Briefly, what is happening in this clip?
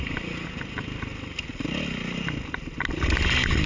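Kawasaki KX450F single-cylinder four-stroke dirt bike engine running under changing throttle, its pitch falling early on and rising and falling again later, with clatter of the bike over rough ground.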